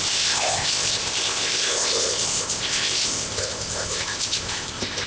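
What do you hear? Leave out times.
Liquid spraying and splashing out of a leaking Liquid Controls M-7-1 flow meter under pump pressure: a steady hiss with a low hum underneath.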